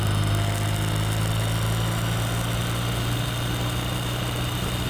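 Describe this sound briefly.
Motorcycle engine running steadily at a cruise, heard from a camera mounted on the bike, with a hiss of wind and road noise.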